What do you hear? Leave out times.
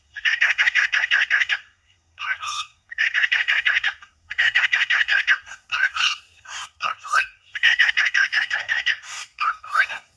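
Male cockatiel singing.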